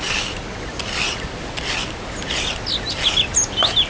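Hand-held vegetable peeler scraping down a raw carrot in repeated strokes, about one every three-quarters of a second. Birds chirp and two sharp clicks sound near the end.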